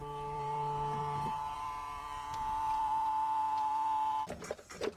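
Electric bilge pump motor running dry with a steady buzzing hum, cutting off suddenly about a second before the end, followed by a few clicks.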